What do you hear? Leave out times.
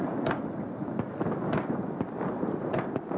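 Aerial fireworks display.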